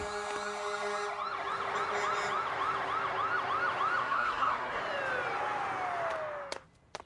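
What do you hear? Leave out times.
Ambulance siren: a fast warbling yelp.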